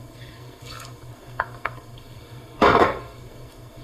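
Gin poured faintly from a glass bottle, with a couple of light ticks, then one loud, sharp clink of glass and metal about three seconds in as the bottle and jigger are handled.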